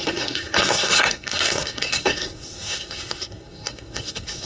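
Paper sheets and a clear plastic bag rustling and crinkling as they are handled, a run of short rustles in the first couple of seconds, then only faint ones.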